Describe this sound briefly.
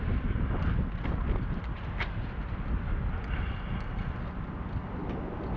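Wind rushing over a bicycle-mounted action camera's microphone while riding, with city car traffic running alongside.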